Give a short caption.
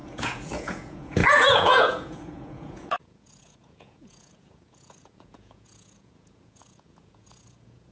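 Light taps and clicks.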